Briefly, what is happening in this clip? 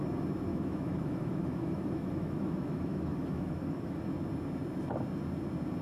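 Steady car engine and tyre road noise heard from inside the cabin through a dash cam while driving.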